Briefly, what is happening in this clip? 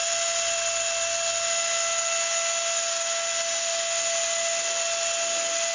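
Handheld electric paint spray gun running, a steady motor whine over a strong rush of air as it sprays a black leather shoe.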